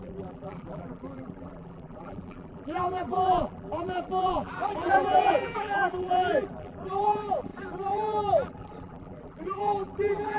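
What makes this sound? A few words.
shouting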